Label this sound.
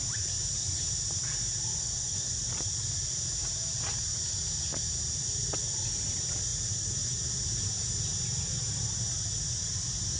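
insects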